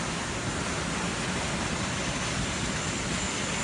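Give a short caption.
Steady jet engine roar with a constant high whine, from aircraft on a flooded airport apron, over the rush of floodwater against a vehicle moving through it.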